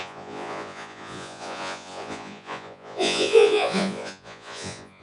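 Cardboard box and packaging insert rustling and scraping as a Nerf blaster is tugged out of its box, louder for a moment about three seconds in.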